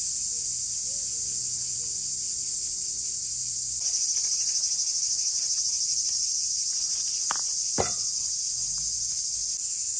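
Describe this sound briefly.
Crickets chirping in a steady high-pitched chorus.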